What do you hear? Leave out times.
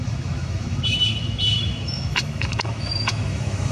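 Steady low background rumble.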